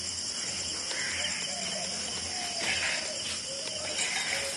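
Steady, high-pitched pulsing trill of crickets chirring in the early-morning air, with a few short chirps and calls over it.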